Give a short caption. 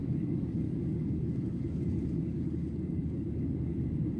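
Steady, loud cabin drone of a Boeing 737-800 in flight, heard from a window seat by the wing: its CFM56-7B turbofans and the airflow over the fuselage make an even low rumble that does not change.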